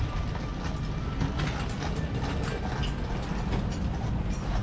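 Clothing market ambience: a steady low rumble with scattered irregular clicks and clacks.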